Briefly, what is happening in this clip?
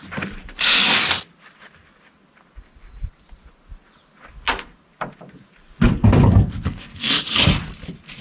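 Outdoor carpet being torn up off a floor: a run of rasping rips and tearing sounds with thuds as sections are pulled loose and flopped over.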